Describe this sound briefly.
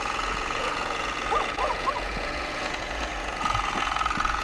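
DIY turbospoke on a child's bicycle: a strip of plastic milk bottle flicking against the turning spokes, with a plastic bottle mounted as a mock exhaust. It makes a rapid, steady clatter like a small motorbike.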